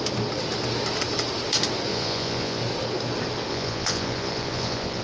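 Laptop keys clicking: a few light clicks, then two sharper clicks about two seconds apart, over a steady hiss.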